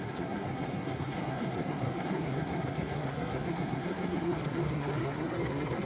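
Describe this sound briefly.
A heavy engine running steadily at an unchanging speed.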